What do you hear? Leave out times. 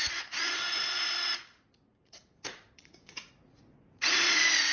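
Cordless pop rivet tool setting three pop rivets in a flap hinge bracket. Each time.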